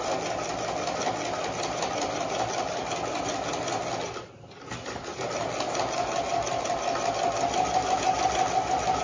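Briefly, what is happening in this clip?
Pfaff electric sewing machine stitching a long straight seam through fabric at a steady speed.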